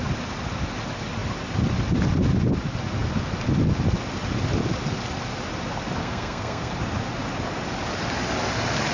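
Outdoor street noise of wind on the microphone and road traffic, with low rumbling swells about one and a half and three and a half seconds in.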